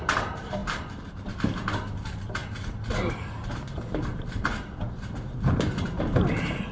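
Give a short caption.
Irregular metal clicks, knocks and scraping of hand tools working at an air-conditioner condenser fan motor's shaft and fan blade, over a low steady hum.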